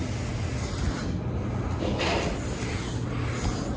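Steady low room hum with a brief rubbing rustle about two seconds in, from a hand handling the phone that is recording.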